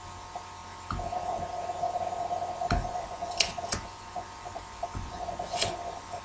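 Room tone with a steady low electrical hum and a few scattered faint clicks and knocks.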